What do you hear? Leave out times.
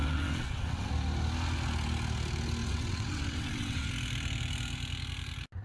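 ATV engine running and revving as the machine is ridden through mud, its pitch rising and falling with the throttle.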